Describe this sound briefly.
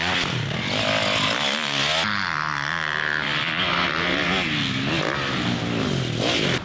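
Yamaha YZ450F motocross bike's 450cc single-cylinder four-stroke engine being ridden hard, its pitch climbing and dropping again and again as the throttle opens and closes.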